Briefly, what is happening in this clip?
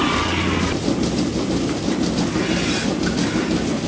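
Milking parlour machinery running steadily: a continuous mechanical rumble with a rhythmic clatter.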